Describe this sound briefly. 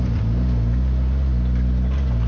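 Toyota Supra MkIV's turbocharged 2JZ-GTE straight-six under way, heard from beneath the car right beside the exhaust pipe, with road and tyre noise. The engine note holds low and steady.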